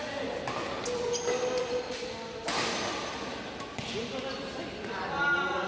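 Badminton rackets striking a shuttlecock during a doubles rally in a large sports hall: a few sharp smacks at irregular intervals, the loudest about two and a half seconds in.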